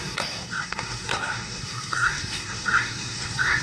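Chickens clucking, a run of short calls about every half second through the second half. Two sharp clicks come in the first second and a half, louder than the calls.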